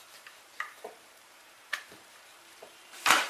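Soft, rhythmic rubbing of dough at first, a few light taps and knocks, then a short, loud slap as a thin rolled thepla is laid down onto the flat iron tawa near the end.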